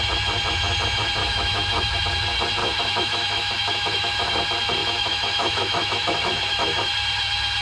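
Shimano Plays 3000 electric fishing reel's motor winding braided line onto its spool, with a steady whine and a rapid even ticking over it. The ticking stops about seven seconds in while the whine goes on.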